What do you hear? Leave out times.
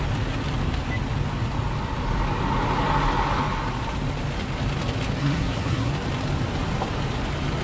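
Automatic car wash heard from inside the car's cabin.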